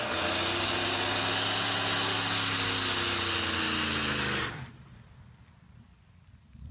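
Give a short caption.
A 2014 GMC Sierra pickup doing a burnout: the engine revs hard, its pitch rising and falling several times, over the hiss of the spinning rear tyres.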